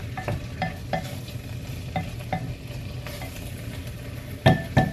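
A wooden spoon stirs diced vegetables sautéing in an amber glass pot. It knocks against the glass every half second or so with short ringing clinks, over a soft sizzle. Two louder knocks come near the end. The vegetables have been sautéed until translucent.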